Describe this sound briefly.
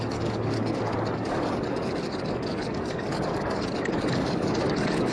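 Wind rushing over an action camera's microphone as a mountain bike rolls down a dirt forest singletrack, with tyre noise and small rattles and knocks from the bike over the bumpy trail.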